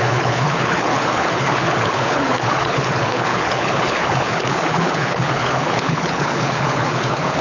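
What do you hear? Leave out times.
Stream water running steadily over rocks, with a few light knocks.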